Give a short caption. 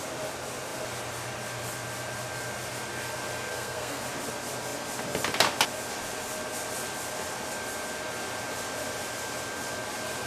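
Steady hum of kitchen machinery holding two even tones throughout. A few short, sharp knocks and slaps cut through it.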